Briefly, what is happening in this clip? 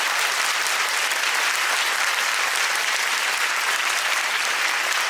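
Steady applause of many hands clapping.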